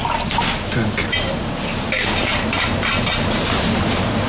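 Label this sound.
clatter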